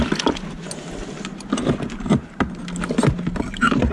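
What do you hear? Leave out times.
Irregular knocks, clicks and scrapes inside a hollow plastic cooler box as a soft-shelled turtle is grabbed with long metal gripping pliers. The tool and the turtle bump against the cooler's walls and floor.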